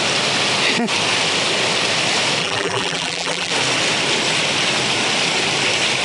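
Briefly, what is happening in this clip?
Swollen moorland stream in spate rushing over rocks, a steady torrent of water noise.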